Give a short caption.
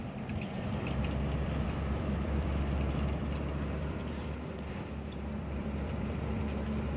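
Engine drone and road noise of a moving passenger bus, heard from inside the cabin.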